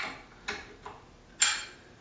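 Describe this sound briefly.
Irregular metal clanks and clinks as steel bar stock and the vise of an old power hacksaw are handled and set up, with the saw not running.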